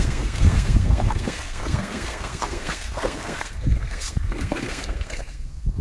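Bare feet splashing as they wade through shallow river water, with wind rumbling on the microphone.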